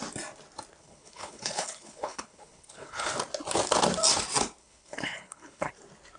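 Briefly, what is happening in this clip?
Scissors cutting through the taped cardboard top of a shipping box.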